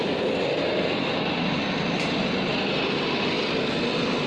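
Steady mechanical drone of a houseboat's machinery running, a bit noisy, with a faint tick about two seconds in.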